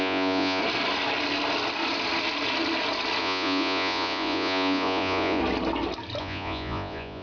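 Old Mueller toilet on a flushometer valve flushing: the rush of water starts suddenly and stays strong for about six seconds, then tapers off near the end. A strong flush.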